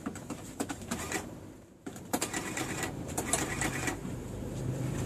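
Desktop printing calculator being keyed and printing: runs of quick mechanical clicks and chatter, with a short pause about two seconds in and a denser run just after.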